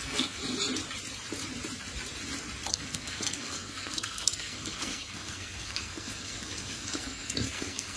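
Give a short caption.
A group of pigs eating dry feed from a round feeder pan: a continuous, irregular mass of chewing and crunching clicks.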